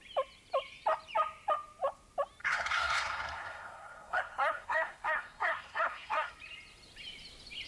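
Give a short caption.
Merriam's wild turkey gobblers gobbling.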